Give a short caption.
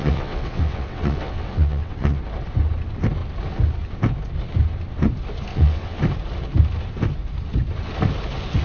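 Heavy rain falling, with big drops striking close to the microphone in a dense, irregular run of dull thuds.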